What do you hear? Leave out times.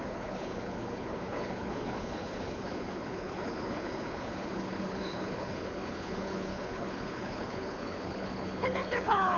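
R62 subway train on the NYC 3 line rolling into an underground station and slowing to a stop.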